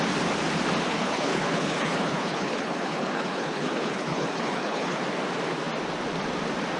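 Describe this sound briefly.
River rapids rushing around a canoe: a steady loud rush of whitewater, mixed with wind on the microphone.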